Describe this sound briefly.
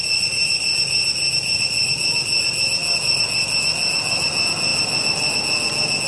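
Steady high-pitched insect drone.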